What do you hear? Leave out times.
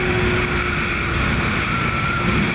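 Jet ski engine running at high speed, a steady drone over the rush of wind and water.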